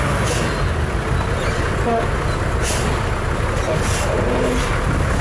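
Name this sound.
dump truck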